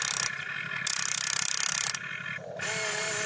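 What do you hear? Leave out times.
Radio-controlled model excavator's electric gear motors running in short bursts as the boom and bucket move, with a rapid ratcheting buzz.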